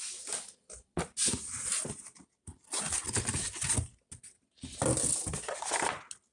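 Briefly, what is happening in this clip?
Cardboard box flaps and paper inserts rustling as a delivery box is opened and a feeding guide is lifted out, in several short bursts, with a dog sniffing close to the box.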